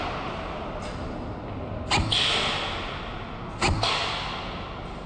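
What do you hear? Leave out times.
Airsoft guns firing single shots.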